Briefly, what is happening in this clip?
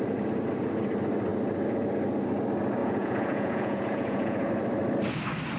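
Steam locomotive working hard up a grade: a steady rumble of exhaust and running gear with sharp beats.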